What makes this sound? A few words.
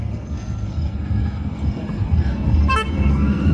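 auto-rickshaw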